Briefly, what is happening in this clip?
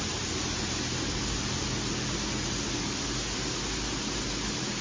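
Washworld Razor touchless car wash spraying high-pressure water over a car.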